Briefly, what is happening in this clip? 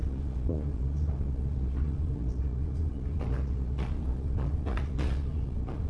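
Steady low hum of a quiet theatre hall, with a few faint knocks and creaks from actors moving on the wooden stage.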